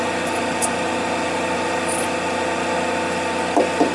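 A steady hum with several fixed tones, broken near the end by two sharp knocks in quick succession.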